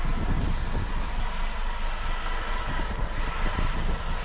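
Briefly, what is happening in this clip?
CNG engine of an Orion VII city bus running steadily, heard from close behind the bus: a continuous low rumble with a faint high whine over it.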